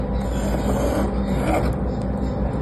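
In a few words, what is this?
compass pencil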